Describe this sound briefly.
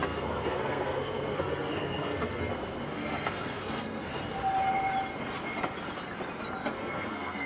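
English Electric Class 40 diesel-electric locomotive, with its 16-cylinder engine, working a train past.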